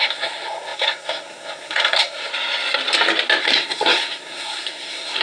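Stiff cardstock rustling and scraping as a scored box base is folded and handled, with sharp clicks, loudest about two and three and a half seconds in.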